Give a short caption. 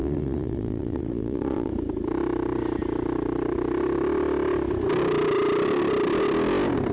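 A Yamaha WR250F four-stroke single-cylinder dirt bike engine running under load while being ridden.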